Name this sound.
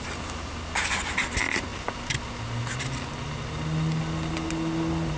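rustling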